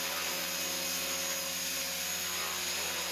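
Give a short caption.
Small electric RC helicopter hovering and flying low: a steady whir of main and tail rotors with a high motor and gear whine, its pitch drifting gently up and down.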